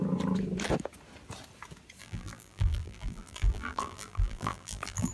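A dog growling in a low, rough, sustained rumble for about a second, then scuffling and soft thumps while it is handled.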